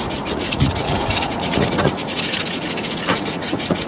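Aerosol can of grey primer hissing as it is sprayed onto a car door panel, the hiss pulsing quickly, with a few faint knocks.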